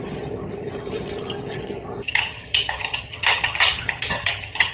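Mustard seeds frying in hot mustard oil in a steel kadai. A faint steady hum at first, then about two seconds in the seeds start popping and spluttering, with sharp irregular crackles several times a second.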